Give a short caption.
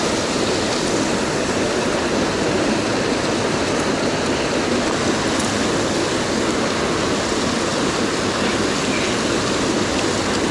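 Stream water running over stones, a steady rush.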